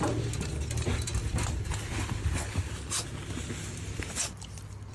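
A French bulldog's paws and claws tapping and clicking on metal stair treads and then on paving as it goes down steps, with a person's footsteps behind: irregular clicks and taps over a low rumble, with two sharper knocks near the end.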